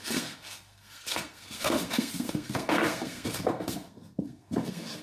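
Glass bowl and metal rack of a halogen oven knocking and clattering as they are handled and packed back into the box, a string of separate knocks with the loudest one near the end.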